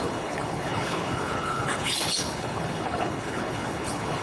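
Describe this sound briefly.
Baby macaque giving a few short, shrill squeals.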